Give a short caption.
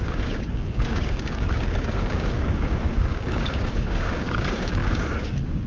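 Steady rushing wind buffeting the microphone of a mountain bike's action camera at speed, mixed with tyres rolling over dry, loose dirt. The rush dips briefly a few times.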